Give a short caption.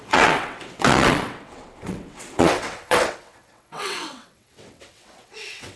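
Skateboard slapping and clattering on a plywood floor as the skater bails and falls.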